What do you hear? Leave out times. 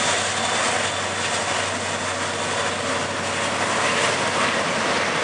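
Freight train passing at steady speed.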